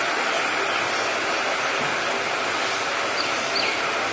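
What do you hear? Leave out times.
Steady forest ambience: an even drone of insects with a few faint, brief bird calls.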